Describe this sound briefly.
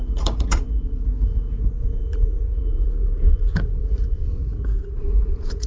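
Small tools and phone parts being handled on a workbench: scattered light clicks and clinks.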